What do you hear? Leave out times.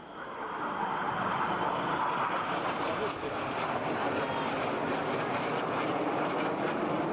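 Several BAE Hawk T1 jets passing overhead.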